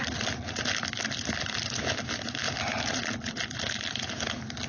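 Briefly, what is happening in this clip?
Plastic M&M's candy bag crinkling and rustling as it is handled and tipped, with small clicks of candies dropping into a plastic tub.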